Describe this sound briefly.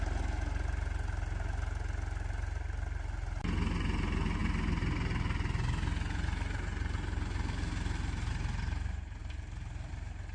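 Powertrac Euro 50 tractor's three-cylinder diesel engine running steadily as the tractor pulls a cultivator through soil, with a few abrupt changes in level.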